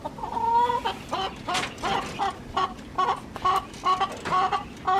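Chicken clucking: a longer held call about a second in, then a quick run of short, repeated clucks, three or four a second.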